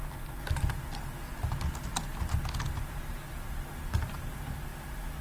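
Typing on a computer keyboard: irregular keystrokes, a few clicks a second, as a line of HTML is entered.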